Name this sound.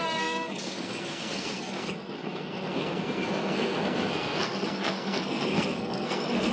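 train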